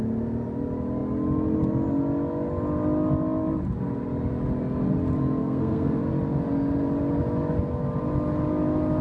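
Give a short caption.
A BMW i8's 1.5-litre turbocharged three-cylinder engine accelerating hard through the gears, heard from inside the cabin, its pitch climbing with two upshifts.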